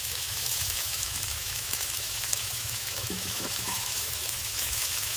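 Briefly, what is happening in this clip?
Pork sizzling on a hot gobdol stone griddle plate over a wood fire.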